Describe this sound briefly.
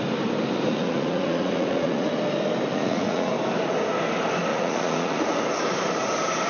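Metro train at an underground station platform.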